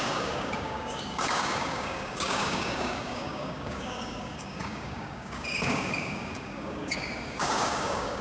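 Badminton rally: sharp racket strikes on the shuttlecock, about five of them with a gap in the middle, echoing in a large hall, with shoes squeaking on the court between shots.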